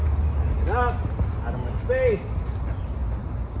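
A person's voice: two short, unclear utterances, about one second and about two seconds in, over a steady low rumble.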